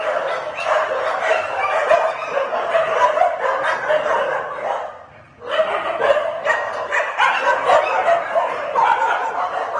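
Many kennelled dogs barking and yipping at once, a dense overlapping chorus that cuts out briefly about halfway through.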